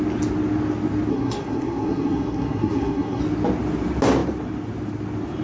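Eating by hand from a stainless-steel plate: a few faint clicks, then one sharp metallic clink against the steel plate about four seconds in, over a steady low hum.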